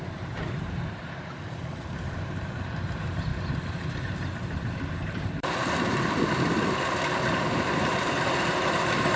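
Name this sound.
combine harvester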